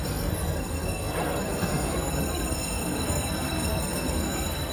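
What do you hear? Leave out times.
Fiat subway train heard from its cab, running slowly on shop track.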